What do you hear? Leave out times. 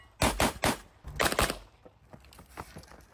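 Handgun shots fired in quick pairs and short strings.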